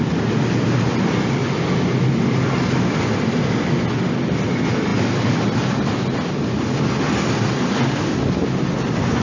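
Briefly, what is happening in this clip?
Freight train of flat wagons loaded with steel bars rolling past at close range: a loud, steady rumble of steel wheels on rail, with high-pitched wheel squeal that comes and goes.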